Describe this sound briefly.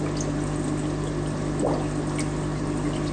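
Aquarium filter running: a steady low motor hum with water trickling and faint dripping, bubbly ticks.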